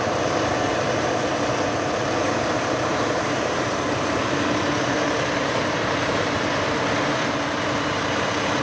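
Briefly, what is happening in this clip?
Peterbilt 389 semi tractor's diesel engine idling steadily.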